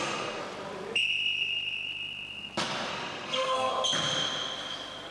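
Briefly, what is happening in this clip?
A basketball bouncing on a sports-hall floor.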